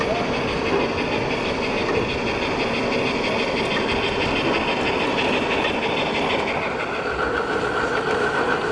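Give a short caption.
Gauge 1 model steam train running along the track, with wheel clicks over the rail joints and a steady hum, against the chatter of a crowded hall.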